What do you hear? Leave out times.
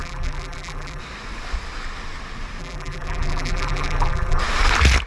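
Whitewater rapids rushing loudly around a kayak, with heavy low rumbling buffeting on the camera microphone.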